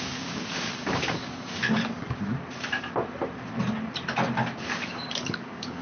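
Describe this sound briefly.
Scattered light clicks, knocks and clatter of tableware being handled at a table: chopsticks, dishes and a drinking glass.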